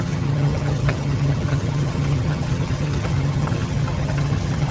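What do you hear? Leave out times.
Instant ramen broth simmering in a thin aluminium pot, with a steady fine bubbling and popping over a low hum.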